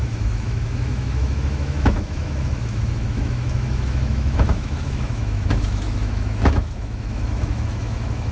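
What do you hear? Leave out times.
Scania DC9 five-cylinder diesel of a Scania Omnidekka double-decker bus under way.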